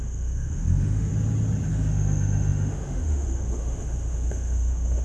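Vehicle engine idling with a steady low rumble. It grows a little louder and deeper for about two seconds shortly after the start, then settles back.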